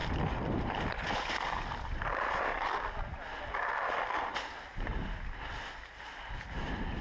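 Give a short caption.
Running footsteps crunching through dry leaf litter, with wind and movement rumble on a head-mounted camera's microphone; the noise comes in uneven surges as the runner moves.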